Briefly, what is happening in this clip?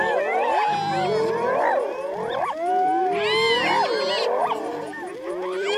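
A clan of spotted hyenas calling all at once: many overlapping calls sliding up and down in pitch, the excited din of hyenas mobbing lions at a kill.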